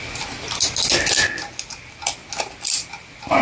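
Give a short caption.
Irregular small clicks and taps of metal and plastic alarm-clock parts being handled and fitted together on a tabletop.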